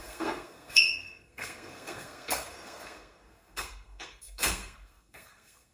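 Sliding door rattling and knocking on its track, with a short squeak about a second in and a run of sharp clicks near the end.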